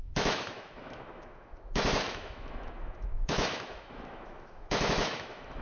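Beretta BM-59 select-fire rifle in 7.62×51mm NATO firing five short full-auto bursts of a few rounds each, about one and a half seconds apart. Each burst is followed by a fading echo.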